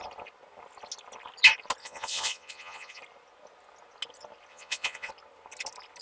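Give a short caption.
Scattered clicks, taps and scrapes of hands handling PVC drain pipe pieces and small items on a stepladder.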